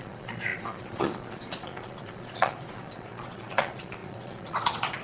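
Scattered taps on a laptop keyboard, a few single clicks with a quicker run of keystrokes near the end.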